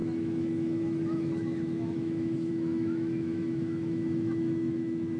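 Boeing 737 jet engines at climb thrust, heard from inside the passenger cabin: a loud, steady drone with a strong low hum throughout.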